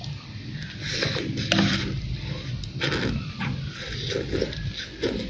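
Instant noodles being slurped and chewed: a few soft slurps, the loudest about one to two seconds in, with quieter ones around three and five seconds.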